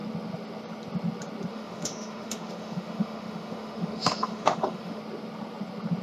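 Small plastic clicks and taps from a toner cartridge and its shutter spring being worked on by hand with tweezers. A few sharper clicks, the two loudest about half a second apart past the middle, over a low steady hum.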